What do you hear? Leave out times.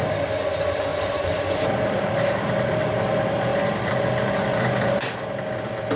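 Drill press running with a piloted counterbore cutting a 2 mm deep bearing recess into a 6 mm aluminum plate: a steady motor hum with cutting noise.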